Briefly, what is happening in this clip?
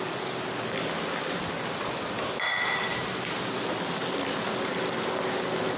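Sliced onions sizzling steadily as they fry in hot ghee, with fenugreek and mustard seeds in it, in an aluminium pot.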